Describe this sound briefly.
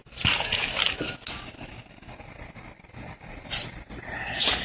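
A few scattered sharp knocks and scrapes over a low hiss.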